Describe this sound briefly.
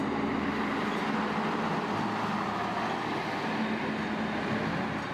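HŽPP 7122-series diesel railcar passing close by, its diesel engine running under the noise of the wheels on the rails.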